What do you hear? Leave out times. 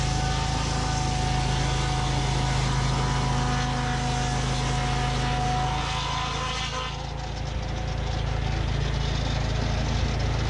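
Lucas Mill 618 swing-blade sawmill's gas engine running.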